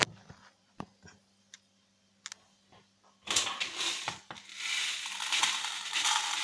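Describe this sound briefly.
Gravelly paydirt poured from a bucket into a plastic gold pan: a few handling knocks and clicks.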